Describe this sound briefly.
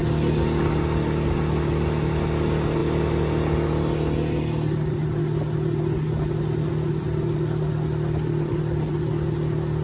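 Suzuki DF6A 6 hp single-cylinder four-stroke outboard motor running steadily under way, with water and wind hiss. It is drawing fuel from an external tank and runs fine with no issues.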